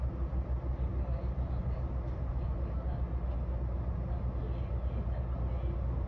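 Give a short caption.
Diesel railcar running along single track, a steady low engine drone under the rumble of the wheels on the rails.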